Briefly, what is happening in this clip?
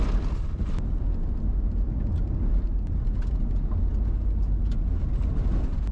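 Vehicle driving, heard from inside the cab: a steady low rumble of engine and road noise.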